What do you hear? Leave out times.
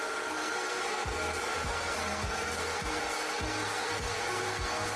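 Vertical milling machine running, its cutter machining valve reliefs into a Honda CBR aluminium piston crown: a steady motor whine over continuous cutting noise.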